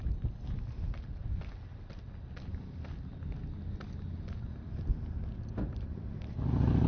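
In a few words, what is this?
motorcycle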